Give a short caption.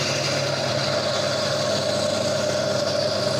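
Gryphon diamond bandsaw running steadily as its blade cuts through the stony skeleton of a Lobophyllia coral: a constant motor hum with a hiss from the cut.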